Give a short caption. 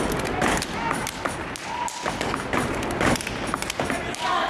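Stepping: feet stomping on a stage floor and hands clapping, a fast, uneven run of sharp hits.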